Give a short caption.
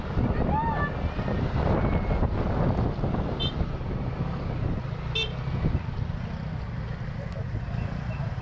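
Roadside traffic.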